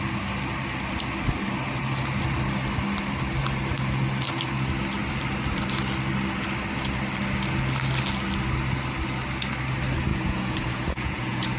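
Eating a seaweed-wrapped rice ball: chewing and scattered crackles of its plastic wrapper and the seaweed, a few sharper clicks among them. A steady low hum runs underneath.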